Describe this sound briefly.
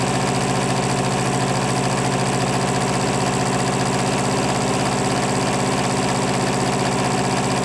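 A small cordless-drill DC motor, fed from a battery charger, spinning a Buhler printer motor as a generator. It runs with a steady whine made of several held tones that never changes or stops, so the charger has not cut out from the motor drawing too many amps.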